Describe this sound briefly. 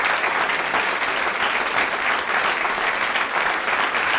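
Audience applauding.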